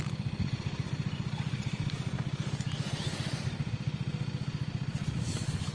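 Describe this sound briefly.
An engine running steadily at a constant speed: a continuous low hum with a rapid, even pulse.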